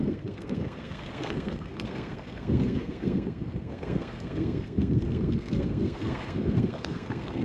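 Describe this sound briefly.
Sea surf washing onto the shore, with wind buffeting the microphone.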